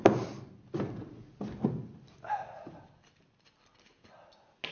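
Heavy footsteps and knocks on a wooden stage floor: a handful of separate thuds with a short echo, the loudest just after the start, then a pause and a short, sharp noise near the end.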